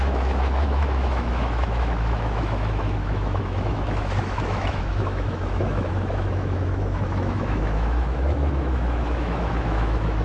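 Kawasaki SX-R 1500 stand-up jet ski's four-cylinder engine running steadily at low throttle, a constant low hum with water and wind noise over it.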